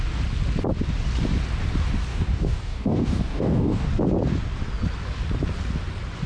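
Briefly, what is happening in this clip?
Wind buffeting an action camera's microphone in a steady low rumble, with scattered short knocks.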